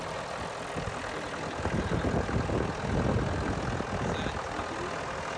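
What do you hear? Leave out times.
Old tractor engine running steadily at low speed as the tractor is driven around slowly.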